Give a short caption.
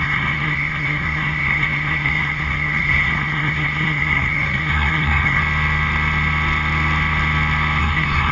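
Flex-wing microlight trike's engine and propeller running at a steady pitch in level flight.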